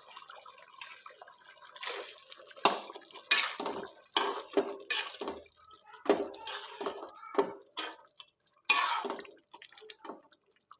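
Thick chicken curry gravy simmering in a metal pot, then a metal spoon stirring it from about one and a half seconds in: irregular clinks and scrapes against the pot with wet sloshing of the gravy.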